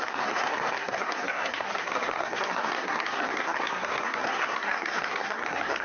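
Audience applauding: many people clapping steadily.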